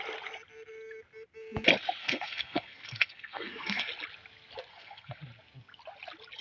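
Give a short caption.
Water splashing and sloshing as a person wades through a shallow, flowing creek.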